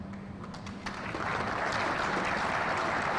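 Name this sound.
applause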